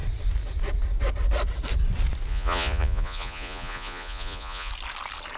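Scraping and knocking of hand handling over a low rumble, with a louder scrape about two and a half seconds in. After that, water from a plastic bottle pours into a shallow clay dish in a steady splashing trickle.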